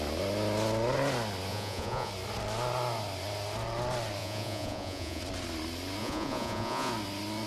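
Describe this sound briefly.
Air-cooled Volkswagen flat-four engine of a Baja Bug revving hard under load on a steep dirt hill climb.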